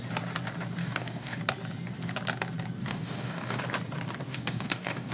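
Scattered light clicks and taps on a plastic high-chair tray as small pieces of finger food are set down and a baby pats the tray with her hand.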